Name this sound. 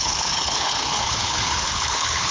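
model train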